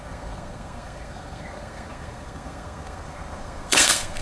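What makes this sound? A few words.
air rifle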